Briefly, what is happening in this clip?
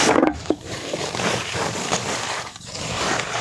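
Rustling and scraping of a woven plastic sack and a nylon fishing net being handled against a wooden boat hull.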